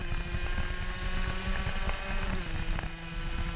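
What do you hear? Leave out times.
KTM SMR 125 two-stroke supermoto engine pulling hard under the rider.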